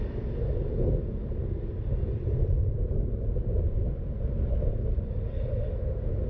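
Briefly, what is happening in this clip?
Steady low rumble of a car on the move: engine and tyre noise from the road.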